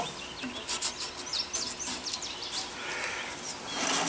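Low background noise with faint bird chirps, a short click just after the start, and a soft rubbing sound near the end as a hand works at the band saw.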